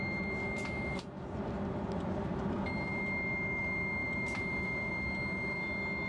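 Stockholm commuter train's door warning tone: a steady high beep that stops about a second in, then starts again about two and a half seconds in and holds. Under it runs the low steady hum of the standing train.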